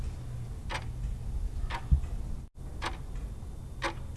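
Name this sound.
clock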